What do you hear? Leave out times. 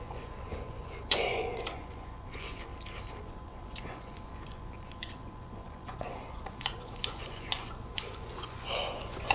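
Close-miked eating of ice cream: a metal spoon clicking and scraping in a plastic parfait cup, with soft mouth sounds of eating, scattered and sparse.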